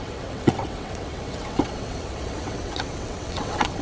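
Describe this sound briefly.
Plastic seasoning shaker shaken over raw pork in a disposable aluminum foil pan, with the hand working the meat against the foil.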